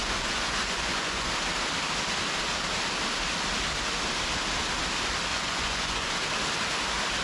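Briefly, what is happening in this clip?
Steady, even rushing of the Kelly's Falls waterfall, with no breaks or changes.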